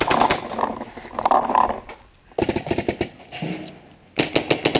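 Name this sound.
paintball marker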